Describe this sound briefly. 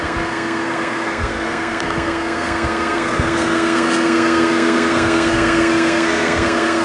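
Electric cooling fan of a cylinder-barrel test jig running steadily, blowing air over the barrel: a constant motor hum over an even whoosh of air.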